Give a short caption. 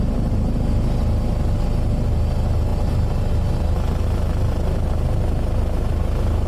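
Helicopter engine and rotor running steadily, a constant low drone heard from aboard the aircraft.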